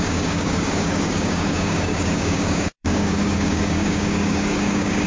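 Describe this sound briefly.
Horizontal vacuum belt filter and the plant machinery around it running: a steady, loud noise with a low hum underneath.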